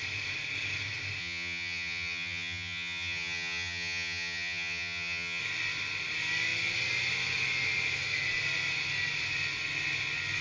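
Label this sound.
snowmobile engine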